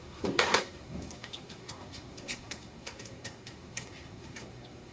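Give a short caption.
Metal nuts being worked off the top-flange bolts of a Crystal Dragon still column by hand and set down. There are light metallic ticks and clinks throughout.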